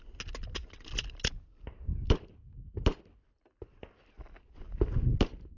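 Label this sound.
pistol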